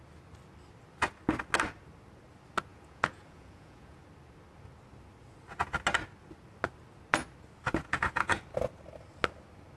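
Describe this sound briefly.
Hand-work on a cutting mat: scattered taps and clicks as leather pieces and a metal ruler are picked up and set down.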